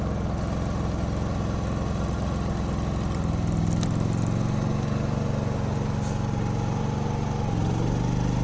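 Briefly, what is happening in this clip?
Westinghouse iGen 4500 inverter generator's engine running steadily.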